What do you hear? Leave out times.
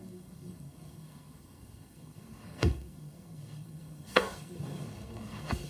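A plastic knife cutting through a block of kinetic sand: mostly quiet, with about six short, sharp taps spread through as the knife works.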